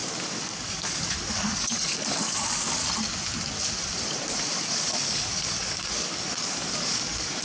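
Macaques moving about on dry leaves and dirt: scattered light crackles and ticks over a steady high hiss, with one sharp click about one and a half seconds in.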